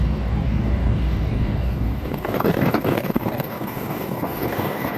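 Engine noise with wind: a heavy low rumble that changes, about two seconds in, to a hissier drone with a thin steady whine on top.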